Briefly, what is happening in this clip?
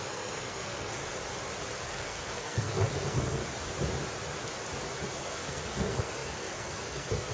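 Heavy rain falling steadily.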